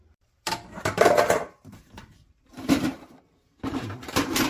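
Three bursts of household handling noise, clattering and rustling, the last as a hand rummages in a metal bucket and pulls out a cord wound on a cardboard tube.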